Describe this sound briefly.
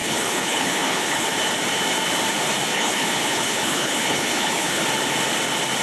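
Canning-line noise from cans moving at high speed on washdown can conveyors: a loud, steady, dense rush with two faint steady whining tones above it. It starts and stops abruptly.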